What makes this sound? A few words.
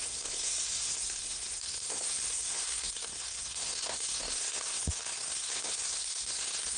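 frying onion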